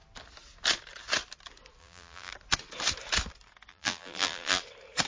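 Toy foam-dart shotgun being worked and fired at targets: about a dozen sharp clicks and knocks at uneven intervals, the plastic action clacking and darts striking the targets.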